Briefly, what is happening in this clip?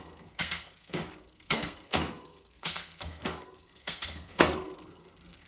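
A bicycle drivetrain is turned by hand: the chain runs over the cassette and through the Shimano Deore rear derailleur.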